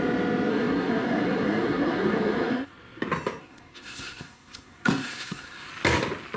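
A steady hum with a whine for about three seconds, which cuts off suddenly. Then a frying pan and its glass lid with a metal rim clink and knock several times as the lid is lifted off and the pan is handled on an electric hot plate.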